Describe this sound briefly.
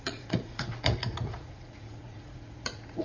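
Metal ladle clinking and scraping against a stainless steel stockpot while stirring simmering soup.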